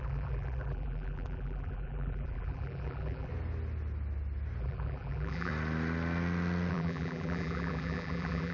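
Paramotor engine and propeller running in flight, throttled back about half a second in, then opened up again about five seconds in, the pitch rising to a peak and then settling to a steady run.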